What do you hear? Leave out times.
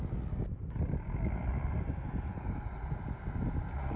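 Diesel tractor engines working hard under load, pulling disc harrows packed full of soil; a loud, steady engine note with heavy low rumble.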